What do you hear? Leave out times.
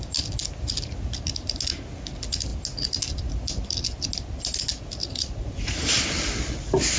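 Metal tweezer tips clicking and scratching against a flashlight's LED circuit board and threaded head, a quick irregular run of small sharp clicks.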